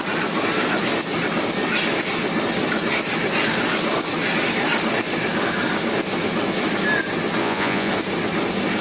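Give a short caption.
Steady hissing and whooshing of the parlour's milking machines running.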